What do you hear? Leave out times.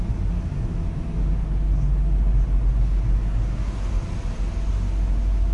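Berlin S-Bahn class 485 electric train heard from inside the car, a steady low rumble of running gear and motors as it runs alongside a station platform.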